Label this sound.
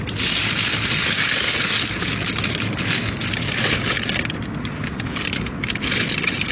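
plastic bag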